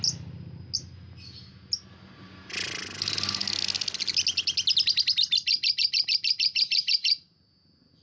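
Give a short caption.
Fischer's lovebirds calling: a short whistled note.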